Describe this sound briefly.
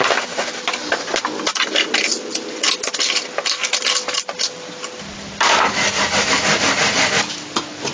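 Handling noise while setting up to cut a sheet of glass.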